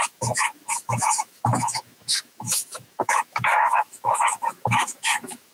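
Felt-tip marker writing on paper: a run of short, irregular, faint strokes as words are written out.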